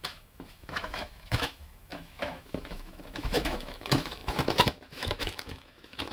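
Cardboard boxes and wrapped packaging being handled and shifted inside a cardboard carton: irregular rustling, scraping and light knocks, busiest about one and a half seconds in and again from about three and a half to five seconds in.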